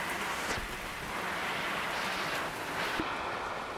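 Heavy rain pouring steadily onto pavement and grass. Its sound shifts a little after three seconds in, and there is a sharp tap near the end.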